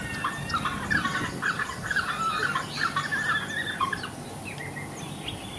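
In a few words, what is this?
animal calls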